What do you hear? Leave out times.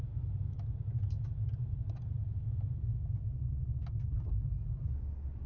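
Steady low rumble of a highway coach's engine and road noise heard from inside the moving cabin.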